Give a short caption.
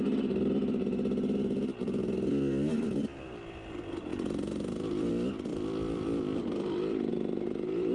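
Dirt bike engine running under way.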